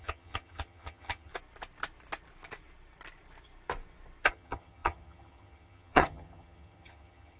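A tarot deck shuffled hand to hand: a fast run of small card clicks, about five a second, thinning to a few scattered clicks after about three seconds, with one sharper snap about six seconds in.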